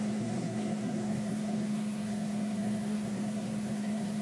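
Steady background hum of several low tones with an even hiss over it, unchanging throughout: the room and electrical noise picked up by the recording microphone, with no clicks or other events.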